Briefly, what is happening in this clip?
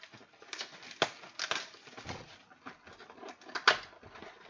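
Trading-card pack wrapper being torn open and crinkled, with the cards handled: an irregular run of sharp rustles and rips.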